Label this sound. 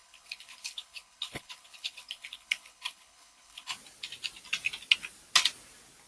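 keyboard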